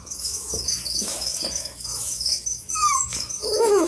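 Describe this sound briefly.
Two dogs play-fighting.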